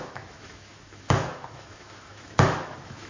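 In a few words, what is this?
bread dough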